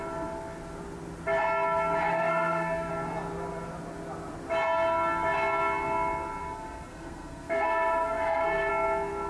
Darker outside, the barks of the dog gets louder...
Pavia, Italy, 23 October 2012